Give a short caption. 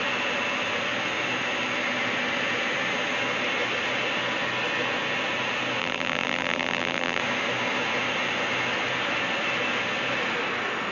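Steady, even machinery noise from a CNC pipe-threading lathe running on the shop floor, with no distinct knocks or changes.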